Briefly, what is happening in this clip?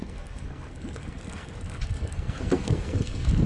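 Wind rumbling on the microphone.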